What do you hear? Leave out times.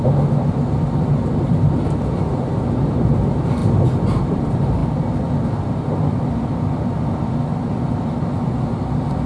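Steady rumble of a High Speed Train's Mark 3 passenger coach running at speed, heard from inside the cabin, with the wheels running on the rails. A few short sharp clicks cut through.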